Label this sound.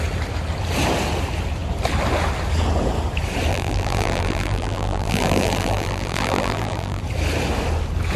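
waves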